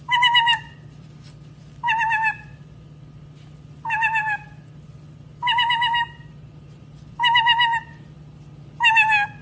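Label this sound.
parrot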